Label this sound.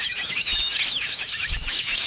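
songbirds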